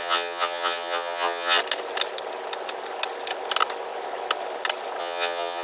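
A DYKEMANN heated straightening brush being drawn through long hair: faint, irregular crackling clicks of the bristles combing through, several a second.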